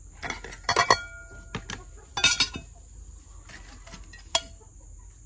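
Metal kitchen tongs and serving utensils clinking against a pot and ceramic plates as fried rolled tacos are served: a handful of separate clinks, some ringing briefly.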